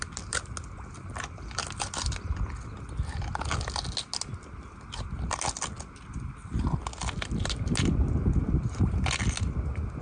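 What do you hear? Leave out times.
Fish being cleaned by hand in shallow water.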